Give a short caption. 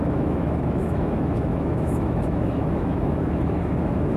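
Jet airliner cabin noise in cruise flight: an even, low rushing of engines and airflow, heard from inside the cabin at a window seat over the wing.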